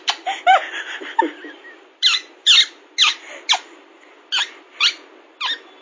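Pet parakeet squeaking: a rapid run of short, sharp squeaks, then about eight separate rising squeaks roughly half a second apart, and a lower falling call near the end.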